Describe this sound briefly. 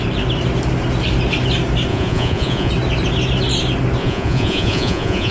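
A brood of young chicks peeping without pause, many short high chirps overlapping, over a steady low hum.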